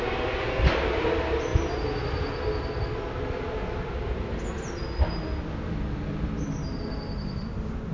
Scarborough, UK - motorcycle road racing 2012 ...
Sidecar practice ... Ian Watson Spring Cup ... Olivers Mount ... Scarborough ... binaural dummy head ... grey breezy day ...